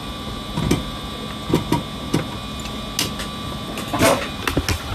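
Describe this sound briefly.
Scattered light clicks and taps of small tools and parts being handled on a phone-repair workbench.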